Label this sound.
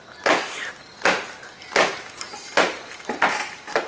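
percussive hits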